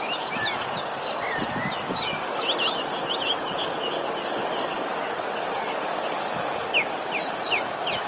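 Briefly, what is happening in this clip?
Common linnets singing: a continuous twittering of short high chirps and rapid trills, over a steady background hiss.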